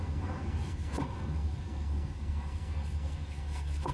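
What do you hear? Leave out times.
A knife cutting limes on a wooden chopping board: a few sharp, separate knocks as the blade goes through and strikes the board.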